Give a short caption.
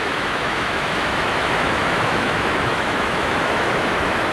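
Calm sea at very low tide.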